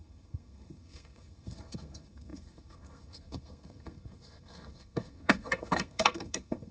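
Gloved hands working metal seat-cover clips off a car seat frame rod: faint scraping and rubbing, then a quick run of sharp clicks and snaps near the end as the clips are snapped free.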